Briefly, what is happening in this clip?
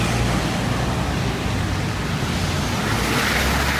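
Vehicles of a slow-moving motorcade, black SUVs, passing close by.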